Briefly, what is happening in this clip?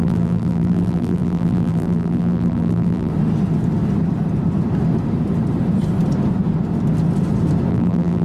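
Steady low rumble of an Airbus A350-900 in flight, heard inside the passenger cabin: engine and airflow noise.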